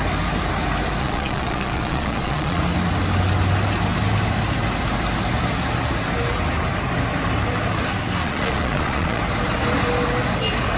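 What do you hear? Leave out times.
Water truck's diesel engine running at low speed with a steady low hum, under the hiss of water spraying from its front spray bar onto the road.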